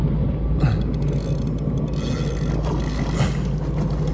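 Jet ski engine idling steadily, with a low even hum under wind and water noise, and a few short bursts of hiss about one, two and three and a half seconds in.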